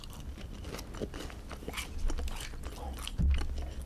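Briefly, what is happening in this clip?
Close-up chewing of a fried cheese ball with a chewy rice-cake shell and cheese filling: soft crunching and wet mouth clicks.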